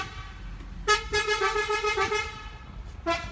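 A truck's fuel tank being filled through a pump nozzle gives a horn-like hoot at a steady pitch with a rapid flutter, in three bursts of about a second or more each.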